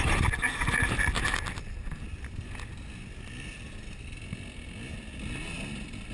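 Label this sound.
dirt bike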